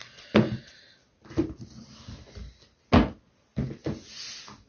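Oracle cards being pushed and slid across a cloth reading mat on a table. Several soft knocks and thumps, with a sliding rustle about four seconds in.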